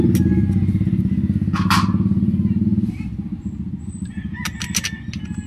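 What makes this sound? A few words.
vehicle engine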